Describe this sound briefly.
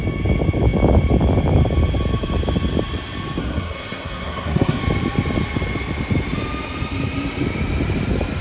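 Train moving through a station: a steady rumble and clatter of wheels on track, with several high whining tones that slowly rise in pitch.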